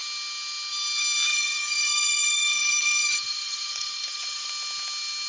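Table-mounted router with a large straight bit running at full speed, a steady high whine. From about half a second in it gets louder and rougher as the bit cuts a profile into the top edge of a drawer side being pushed through. About three seconds in it drops back to the plain running whine.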